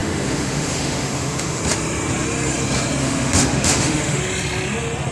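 Steady rumbling background noise of a busy night-market street, with a few sharp metallic clicks of a metal spatula striking a flat roti griddle, the loudest a little past the middle.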